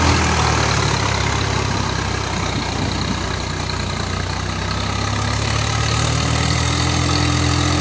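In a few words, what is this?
tractor engine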